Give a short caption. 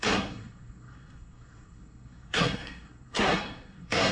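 Metal clanks and clicks of a wrench working a steel bed-rail adjuster on a Wood-Mizer LT35 sawmill as the rail height is reset. There are about seven sharp knocks at irregular intervals.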